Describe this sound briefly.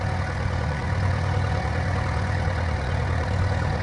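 Fordson E27N tractor engine running steadily while pulling a plough, growing gradually louder as the tractor comes closer.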